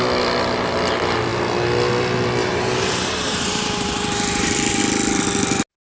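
Engine of an RC P-51 Mustang model plane throttled back for landing, its drone falling in pitch as it comes in, with a sharp click about a second in. Near the end it drops to a slow putter at idle as the plane rolls on the grass, then the sound cuts off abruptly.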